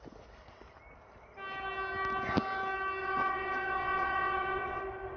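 EU07 electric locomotive's horn giving one long, steady single-pitch blast of about four seconds, starting about a second in: the Polish Rp1 "Baczność" (attention) warning on approach to the level crossing. A single sharp click about two seconds in.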